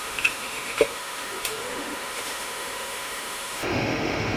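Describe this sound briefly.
A few light clicks and rubs of plastic connectors and wires being handled.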